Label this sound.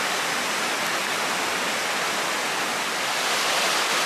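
waterfall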